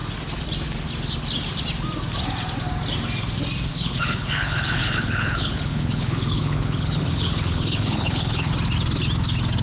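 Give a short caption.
Birds chirping and calling over a steady low hum.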